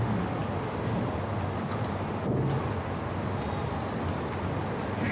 The pedestrian bridge beside the River Kennet, Reading, UK - bikes, walkers and bottle-bank
A few moments after the earlier sounds recorded here, you can hear someone dropping their bottles off at the bottle bank.
4 April 2017, ~18:00